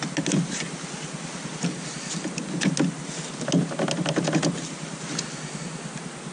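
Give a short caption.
Jump-starter clamps and leads being handled and clipped onto a car battery.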